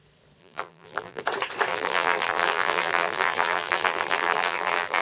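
Audience applause: a single clap just under a second in, a few scattered claps, then dense clapping from many hands that fills in by about two seconds in and carries on steadily.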